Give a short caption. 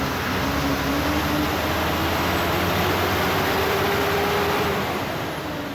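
Bus engine heard from inside the cab while the bus drives, with a constant rumble and rattle.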